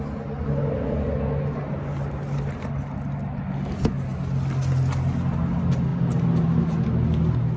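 A car engine running with a low, steady hum that grows a little louder after about five seconds and eases off near the end. A single sharp click sounds about four seconds in.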